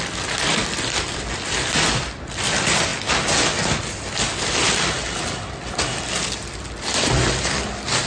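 Plastic courier mailer bag crinkling and tearing as it is opened by hand, then the clear plastic wrap around a backpack rustling as it is pulled out. There are irregular crackles, with a sharp one about one and a half seconds in and the loudest about three quarters of the way through.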